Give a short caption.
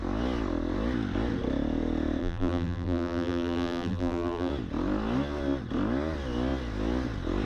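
Dirt bike engine ridden over rough trail, its revs rising and falling quickly as the throttle is worked.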